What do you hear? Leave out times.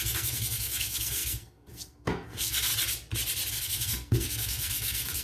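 Hand sanding thin stained wooden strips with sandpaper to smooth the dried stain.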